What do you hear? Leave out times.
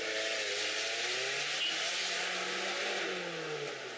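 Suzuki SJ 4x4's engine revving up and down as it claws up a steep, muddy slope, over a steady hiss.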